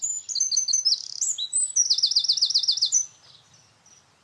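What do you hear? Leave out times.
Birdsong: a bird sings bouts of quick, high chirps, each building to a loud, fast trill.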